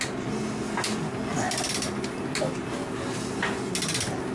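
A ratchet turning the crankshaft of a Chrysler 4.7 V8 over by hand, its pawl clicking in a quick run on each back-stroke, twice about two seconds apart, with single clicks between.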